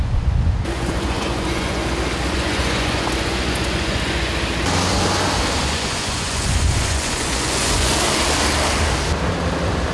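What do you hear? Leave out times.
Steady rushing noise of rain and traffic on wet roads.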